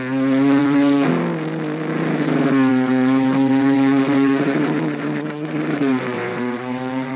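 A man's vocal imitation of a sports car engine, made through cupped hands: a held, buzzing engine-like note that steps to a new pitch a few times.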